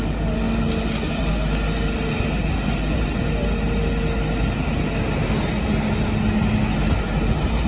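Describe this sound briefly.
Kobelco SK200 excavator's diesel engine running steadily under working load, with a hydraulic whine that swells and eases several times as the boom and bucket dig through wet mud.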